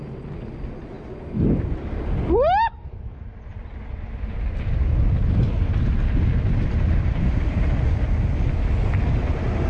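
Steady low rumble of riding along a road, with wind buffeting the microphone; the rumble grows louder about halfway through. About two seconds in comes a brief loud squeal that rises in pitch.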